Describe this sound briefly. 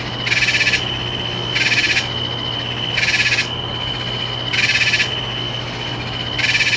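Night animal chorus.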